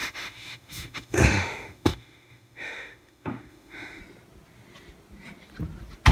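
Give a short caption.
Handling noise from a handheld phone as someone moves about on a carpeted floor: scattered scuffs, rustles and clicks.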